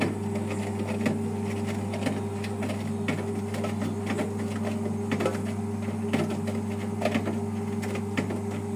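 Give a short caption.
Brandt top-loading washing machine running with a steady mechanical hum and light ticking.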